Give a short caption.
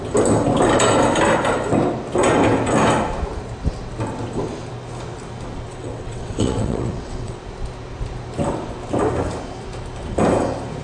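Mini tubing cutter being turned around a copper water pipe: short, irregular scraping strokes of the cutting wheel and clicks of the tool on the pipe, with brief pauses between turns while the feed wheel is tightened.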